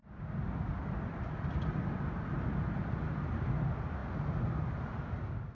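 Steady low rumble of highway traffic, with no voices. It drops out briefly about a third of half a second in.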